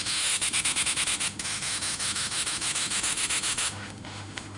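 Aerosol can of 3M Hi-Strength 90 spray adhesive spraying in a steady hiss with a fast crackle of spitting, cutting off about four seconds in.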